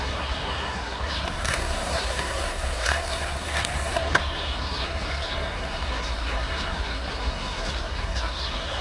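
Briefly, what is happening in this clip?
Small birds chirping over a steady low rumble.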